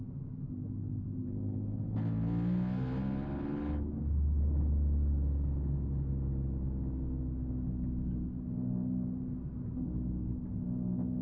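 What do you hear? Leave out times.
Toyota Aygo's 1-litre three-cylinder engine heard from inside the cabin on a drive.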